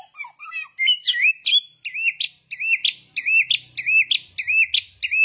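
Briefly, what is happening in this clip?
Caged samyong songbird singing loudly: fast runs of sharp chirps and whistled notes that keep changing phrase.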